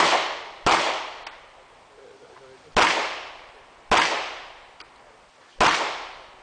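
Pistol shots fired during an IPSC practical-shooting stage: six sharp reports spaced about one to two seconds apart, each trailing off in a short echo.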